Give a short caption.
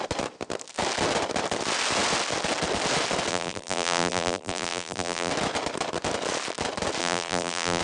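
Twenty-four 200-gram consumer firework cakes firing at once.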